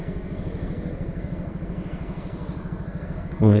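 Motorcycle engine idling with a steady, even low putter.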